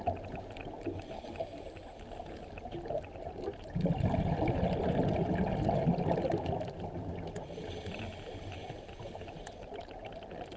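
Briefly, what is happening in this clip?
Scuba diver breathing through a regulator underwater.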